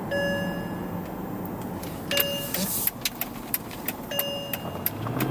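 Inside the cabin of a 2009 Mercedes-Benz S63 AMG on the move with the windows up: steady road and engine noise, with the seatbelt warning chime dinging three times, about two seconds apart, because the driver's belt is unbuckled. Near the end the 6.2-litre V8 revs up, rising in pitch, as the car accelerates.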